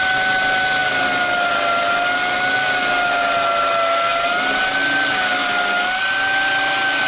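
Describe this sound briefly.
Dynafile air-powered belt file: a few knocks and clicks of handling.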